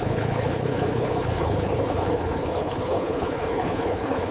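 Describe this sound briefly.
Outdoor ambience: a steady low rumble and hum.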